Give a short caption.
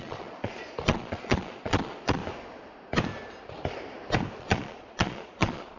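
The tail of a shot timer's start beep.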